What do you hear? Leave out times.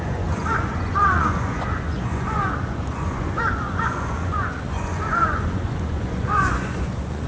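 Birds calling.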